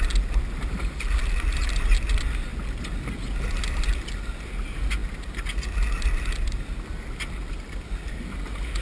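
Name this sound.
wind and waves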